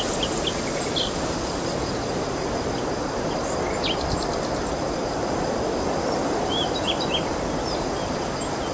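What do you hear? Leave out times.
Outdoor ambience of an open barley field: a steady hiss.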